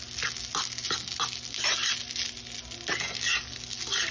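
Fork stirring and scraping egg fried rice around a frying pan: irregular clicks and scrapes of metal on the pan, over a faint sizzle of the rice frying in butter.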